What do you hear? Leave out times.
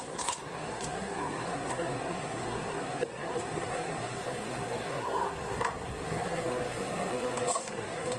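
Chewing a bite of raw green papaya, skin on, with occasional sharp crunches, over a steady droning hum.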